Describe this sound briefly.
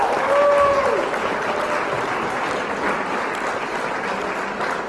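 Crowd applause.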